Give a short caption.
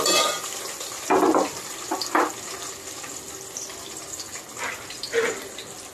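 Whole spices frying in hot oil in a steel pot: a faint sizzle broken by scattered sharp pops and clicks.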